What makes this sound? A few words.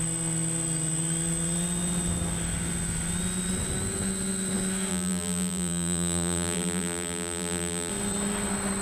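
quadcopter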